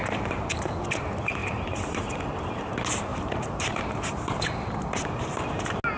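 Tennis rally on a hard court: sharp pops of racket strikes and ball bounces every second or so, mixed with quick footsteps and shoe scuffs as a player runs in toward the net.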